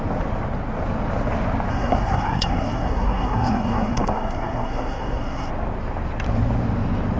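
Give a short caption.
Steady low rumble of a car engine idling.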